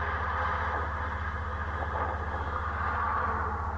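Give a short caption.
A heavy truck driving past on a paved road.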